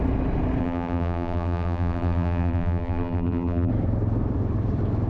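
Quad bike engine running steadily while riding, with a dense low rumble. Its note changes about two seconds in.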